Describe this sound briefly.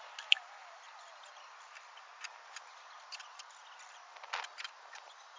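Sped-up sound of outdoor fence-building work: faint, scattered clicks and knocks.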